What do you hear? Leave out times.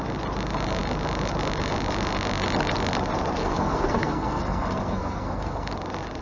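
Old Dodge military truck's engine being started: a few clicks.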